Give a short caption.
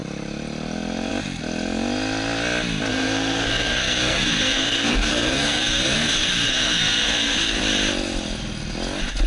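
Yamaha YZ250F four-stroke single-cylinder dirt bike engine running under way on a trail.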